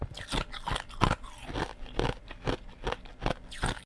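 Thin ice being chewed close to a lapel microphone: a run of sharp, irregular crunches, a few each second.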